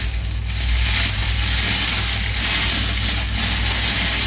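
Clear plastic bag crinkling as it is handled and opened with both hands, in a steady rustle that gets louder about two seconds in and again near the end.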